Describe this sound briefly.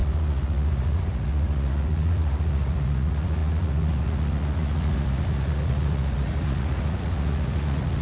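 River boat's engine running at a steady cruise, a low, even hum, with a constant rush of water and wind over it.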